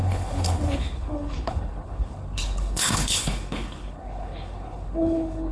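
Small plastic toy pieces being handled on a cloth-covered table: a few light clicks and knocks, with a louder rustling scrape about two and a half seconds in.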